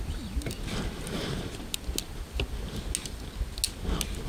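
Sharp metallic clicks and knocks from a cast-iron wood stove's door handles and latches as the two doors are worked and set slightly ajar, with two louder clacks near the end.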